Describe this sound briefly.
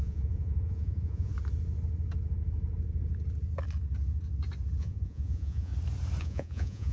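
Chevrolet Caprice's 350 small-block V8 with throttle-body injection idling steadily, a low rumble, minutes after a cold start in sub-zero air.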